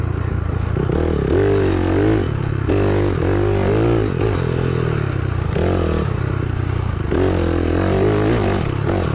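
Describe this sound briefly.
Dirt bike engine revving up and easing off over and over as it is ridden, its pitch rising and falling through the gears.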